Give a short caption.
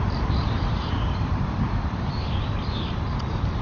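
Outdoor park ambience: a steady low background rumble with small birds chirping in short bursts several times.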